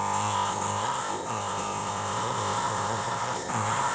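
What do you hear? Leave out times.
Stihl two-stroke chainsaw running at high revs while cutting teak logs.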